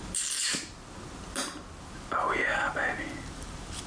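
A man's quiet whispered vocal sounds: a hissing breath about half a second in, a single click a second later, then a short mumbled word.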